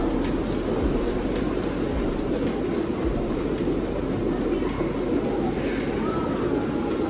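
Hot tub jets churning the water: a loud, steady rushing rumble, with children's voices faint above it.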